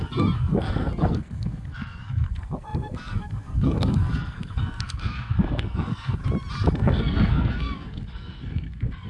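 Flocks of wild geese honking continuously as they fly overhead, many overlapping calls at once, over a steady low rumble.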